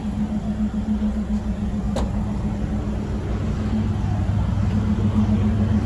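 Passenger train running, heard from inside a carriage: a loud, steady low drone and rumble, with one sharp click about two seconds in.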